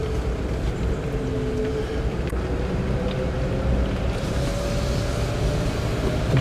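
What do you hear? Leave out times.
Pickup truck driving slowly down a winding road, heard from inside the cab.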